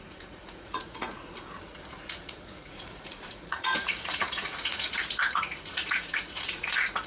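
Rice poori deep-frying in hot oil, sizzling and crackling, with a metal slotted spoon scraping and tapping in the pot as the poori is moved around. Only a few faint clicks at first; the crackling turns much louder about three and a half seconds in.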